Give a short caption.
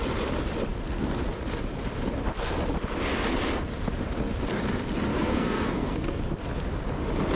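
Wind buffeting a moving action camera's microphone, over the scrape of snowboard edges on firm, groomed snow.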